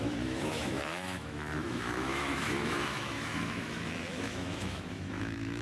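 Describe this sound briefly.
Enduro dirt bike engines revving up and down, the pitch rising and falling with the throttle.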